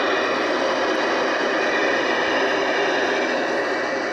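Loud, steady static hiss from the Ranger RCI-2950CD transceiver's speaker as it receives, with a few faint steady whistles in the hiss.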